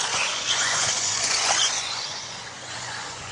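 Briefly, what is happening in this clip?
Radio-controlled off-road buggies racing on a dirt track.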